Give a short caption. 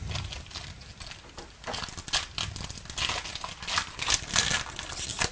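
Foil wrapper of a 2018 Chronicles Baseball card pack being torn open and crinkled by hand.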